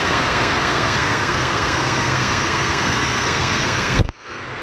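Heavy rain pouring down, a steady loud hiss. About four seconds in, a sharp knock is followed by a brief dropout, and the rain comes back.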